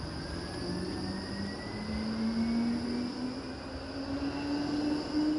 Sound effects > Vehicles
tram-samsung-7
Recording of a tram (Skoda ForCity Smart Artic X34) near a roundabout in Hervanta, Tampere, Finland. Recorded with a Samsung Galaxy S21.
vehicle, tramway, tram, outside